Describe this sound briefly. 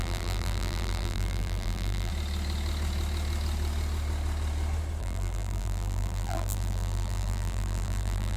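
Mercedes-Benz race truck's diesel engine idling steadily, with one brief rise in pitch late on.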